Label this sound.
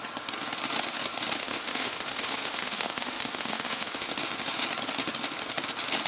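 firework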